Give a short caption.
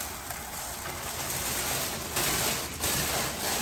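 Dry sticky rice pouring from a plastic bag into a plastic basin: a steady pattering hiss of grains.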